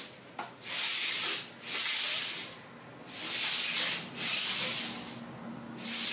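A flat slider under a bare foot swishing across a tile floor as the leg slides back and forth: about six hissing scrapes, loosely in pairs.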